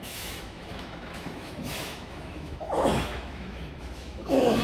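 A man breathing hard from the exertion of barbell curls: a few sharp breaths, then about three seconds in two loud gasping exhales with a voiced groan that falls in pitch.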